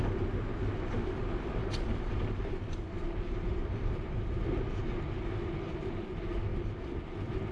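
Steady wind rumble on a bicycle-mounted GoPro's microphone while riding along a street, with road noise underneath and a couple of faint clicks, one near the start and one about one and a half seconds in.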